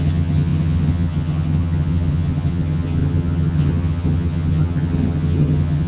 mahlow, nachtbucht/mahlower seegraben: mauerweg - borderline: berlin wall trail
a plane crossing the sky, ramblers, cyclists
borderline: october 1, 2011